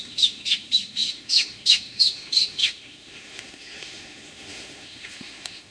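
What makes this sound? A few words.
bird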